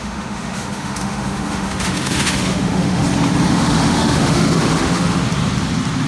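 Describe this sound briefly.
A passing road vehicle.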